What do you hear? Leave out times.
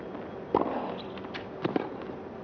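A tennis rally: the ball is struck back and forth by rackets and bounces on the court.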